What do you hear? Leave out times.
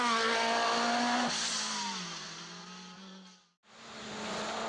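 Rally cars driven flat out on gravel stages, engines revving up and falling back through gear changes. There are several separate passes.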